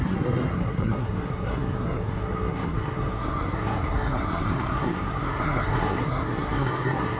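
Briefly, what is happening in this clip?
Steady engine and road noise of a motorcycle being ridden along a road, with other scooters and motorbikes in the traffic around it.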